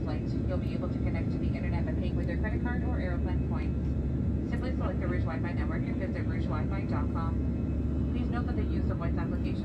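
Jet airliner's engines running steadily, heard from inside the cabin as a constant low rumble, with indistinct voices over it.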